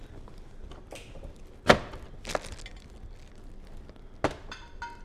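A clear plastic bag of sauce-coated seafood-boil seafood rustling and crinkling as hands dig through it, with several sharp cracking snaps, the loudest about one and a half seconds in.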